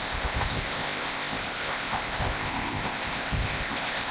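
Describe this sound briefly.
Small waterfall pouring onto rocks: a steady rush of falling water.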